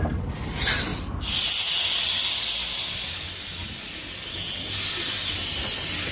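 Miniature-railway steam locomotive letting off steam: a short hiss about half a second in, then a loud, steady high-pitched hiss that stops abruptly near the end.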